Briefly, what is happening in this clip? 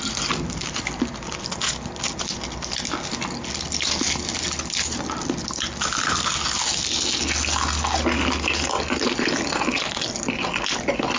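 Close-miked eating: crisp roasted laver (gim) crackling as it is folded around noodles and bitten, with irregular crunching and wet chewing of the stir-fried ramen noodles.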